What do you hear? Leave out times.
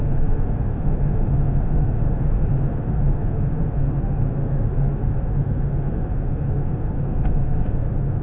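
Car cabin noise while driving on a highway: a steady low rumble of tyres and engine.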